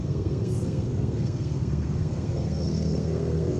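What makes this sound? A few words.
vehicle engine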